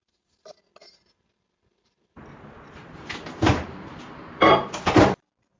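Microwave oven humming as it heats a bowl of oats and water, with loud clunks and clatter of its door and the ceramic bowl about three and a half, four and three quarters and five and a quarter seconds in; the hum starts about two and a half seconds in and cuts off suddenly near the end.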